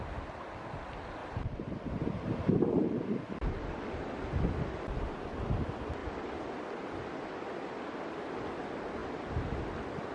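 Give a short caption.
Shallow river water running over stones, a steady rushing wash.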